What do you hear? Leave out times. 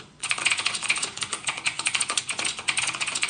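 Rapid typing on a computer keyboard: a dense run of key clicks broken by short pauses.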